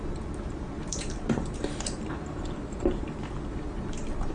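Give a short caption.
Close-miked chewing of braised chicken feet: wet, sticky mouth sounds broken by scattered sharp little clicks and crunches as skin and cartilage are bitten off the bones.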